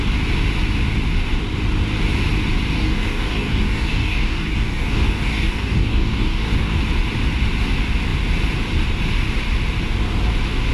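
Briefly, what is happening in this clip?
Dirt bike engine running steadily under way, mixed with heavy wind rumble on a helmet-mounted camera.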